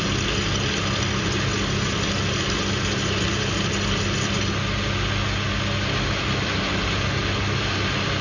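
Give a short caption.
AL960B metal lathe running steadily while a twist drill in the tailstock bores the tapping hole into the turning steel workpiece, with a constant low motor hum under the cutting noise.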